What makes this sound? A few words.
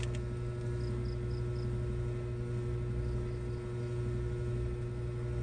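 machine hum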